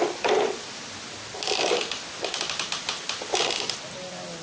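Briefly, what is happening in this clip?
Baby monkey sucking milk from a large bottle: wet clicking and smacking in short irregular bursts.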